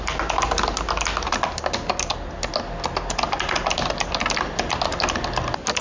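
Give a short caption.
Typing on a handwired mechanical keyboard in a 3D-printed case: rapid, uneven key clacks.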